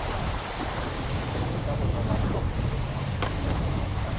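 Wind buffeting the microphone over open water, a steady low rumble with water splashing under it and a faint knock about three and a half seconds in.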